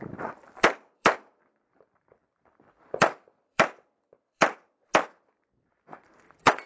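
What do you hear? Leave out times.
Pistol shots fired in quick pairs on a competition stage run, about twenty cracks in all. Short pauses fall between groups, filled with the noise of the shooter moving between positions.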